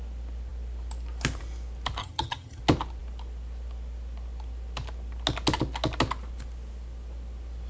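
Computer keyboard being typed on in two short bursts of keystrokes, one starting about a second in and another about five seconds in, over a steady low hum.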